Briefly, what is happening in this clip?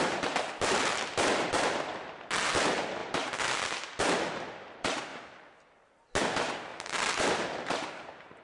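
Two Gaoo Elegia 20 mm firework batteries fired together.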